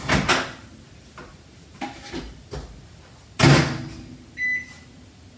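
Countertop microwave oven: a few clicks and knocks as it is handled, then its door is banged shut a little over halfway through. Three short high keypad beeps follow, about a second apart, as the cooking time is entered.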